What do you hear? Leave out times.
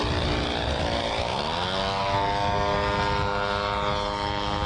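The propeller engine of a large radio-controlled model airplane drones steadily in flight, its pitch repeatedly rising and falling as the plane manoeuvres and passes.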